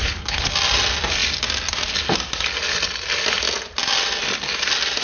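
Hard-shelled M&M's candies clattering and rattling against one another and the ceramic bowl as a plastic spoon digs and scoops through them.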